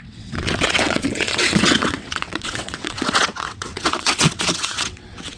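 Clear plastic protective wrap being peeled and pulled off a new headlight assembly, crinkling and crackling. It starts about half a second in and dies away near the end.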